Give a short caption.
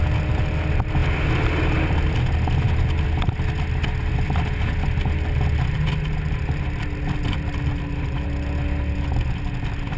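2003 SVT Mustang Cobra, top down, cruising at a steady speed: its supercharged 4.6-litre V8 holds an even drone under heavy wind rush and road noise.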